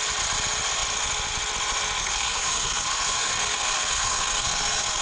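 Taig benchtop lathe running while a hand-fed cobalt parting tool cuts a groove into spinning aluminum stock: a steady whir with no chatter, the sound of a clean parting cut.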